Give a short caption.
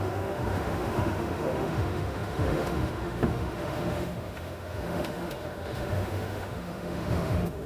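Stir-frying on a gas stove: a steady low roar from the burners under a wok of fried rice and a pan of frying tempeh.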